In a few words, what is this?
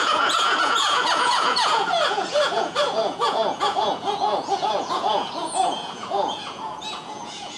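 monkey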